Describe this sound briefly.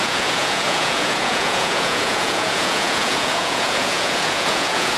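Steady, even rushing din of a busy show hall, with small electric model trains running around the layout's track.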